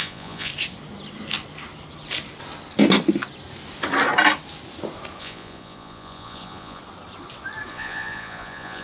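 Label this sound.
metal skewers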